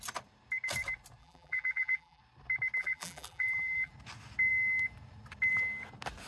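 Honda Accord's dashboard warning chime sounding about once a second, first as short bursts of rapid beeps and then, from about three and a half seconds in, as single long tones, with the ignition on and the engine off. A few sharp clicks and some key jangling come in between the chimes.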